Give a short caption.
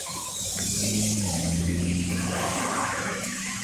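Road traffic passing close by: car engines running over tyre noise.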